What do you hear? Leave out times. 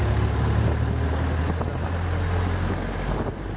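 Vehicle engine running with road noise while driving, heard from inside the vehicle.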